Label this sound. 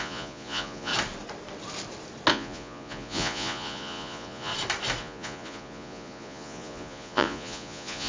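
hand plane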